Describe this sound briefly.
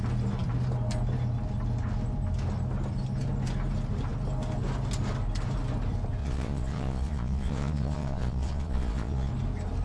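Suzuki SideKick driving slowly over a rocky dirt trail, heard from inside the cab: the engine keeps up a steady low drone under irregular clicks, knocks and rattles as the tyres and body go over loose rock.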